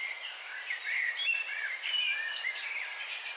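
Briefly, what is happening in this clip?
Small songbirds chirping in quick runs of short, high notes, coming in three bouts with quieter spells between.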